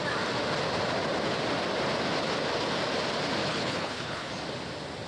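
Steady rushing outdoor noise, like distant surf or moving water, growing louder in the first second and easing off near the end.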